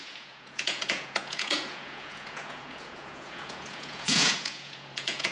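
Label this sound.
air rifle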